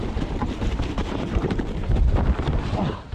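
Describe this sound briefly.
Mountain bike ridden fast down a rough woodland trail: wind rushing over the body-worn camera's microphone over a constant rattle and knocking of tyres and frame on the ground.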